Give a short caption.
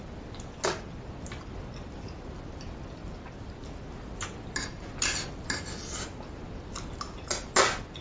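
A metal fork clicking and scraping against a plate of spaghetti.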